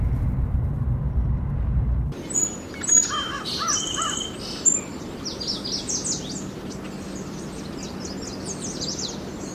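A low vehicle rumble cuts off about two seconds in, giving way to birds chirping and singing, many short high calls and trills over a soft outdoor hiss.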